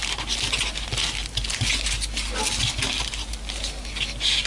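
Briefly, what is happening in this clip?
Folded paper triangle modules of a 3D origami piece rustling and crackling as hands turn and press the assembled body, a soft, irregular string of small clicks.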